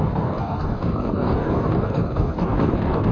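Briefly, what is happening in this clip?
Wind on the microphone and choppy sea water around a small boat, making a steady rushing noise.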